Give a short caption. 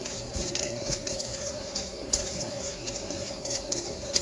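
Scattered light taps and knocks at irregular times over a steady hum.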